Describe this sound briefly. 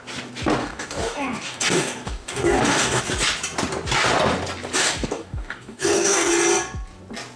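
Irregular metal clanks, knocks and scrapes as the snow bike is lifted down off its bike stand.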